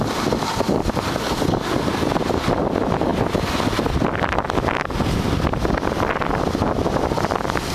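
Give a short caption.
Steady rush of wind buffeting the microphone while snowboarding downhill at speed, mixed with the hiss of the board sliding over packed snow.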